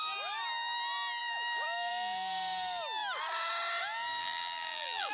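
Spectators cheering, with several voices holding long, high-pitched screams that overlap one after another.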